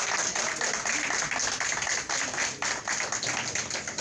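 Audience applauding, many hands clapping rapidly, thinning out near the end.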